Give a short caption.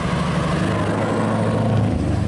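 Scania R500 tractor unit's V8 diesel engine running through a loud open exhaust pipe.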